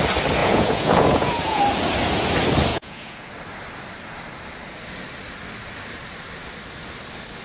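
Loud storm wind buffeting the microphone for about three seconds, then an abrupt cut to a quieter, steady rush of a flash flood's muddy torrent.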